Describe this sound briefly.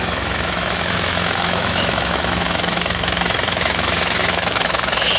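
Two Bell 412 twin-turboshaft helicopters coming in low to land, their rotors beating steadily and growing slightly louder as they approach.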